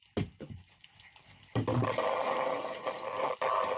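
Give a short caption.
Fishing reel being cranked to wind new line onto its spool.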